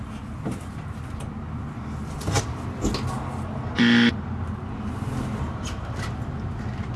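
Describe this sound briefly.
A few light knocks and rubs as a cardboard cabinet door is handled.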